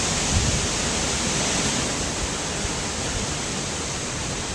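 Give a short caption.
Hurricane wind rushing through the leaves of tall trees, a dense, steady hiss.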